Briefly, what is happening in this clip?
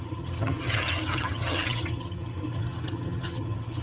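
Electric potter's wheel humming steadily with a slow pulse, under the wet swishing and squishing of a sponge and wet hands on the spinning clay bowl.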